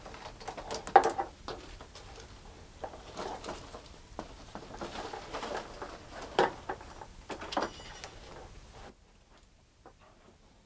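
Irregular rustling, snapping and clicking as sweet potato vines and plastic drip tubing are pulled loose and clipped by hand, with a sharp click about a second in as the loudest moment. The sound drops to quiet about nine seconds in, leaving only a few faint clicks.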